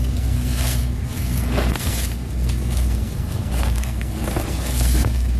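Footsteps and rustling as someone moves through grass and dry weeds, with a sharp click about two seconds in and a steady low rumble underneath.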